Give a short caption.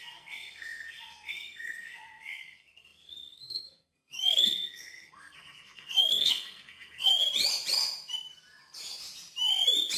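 White-rumped shama (murai batu) singing loudly.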